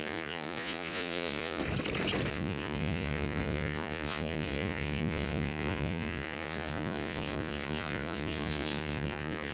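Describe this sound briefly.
2008 Intense Tracer mountain bike descending a rocky trail: tyres crunching and skittering over loose stone, with the bike rattling and clattering continuously and wind buffeting the camera's microphone.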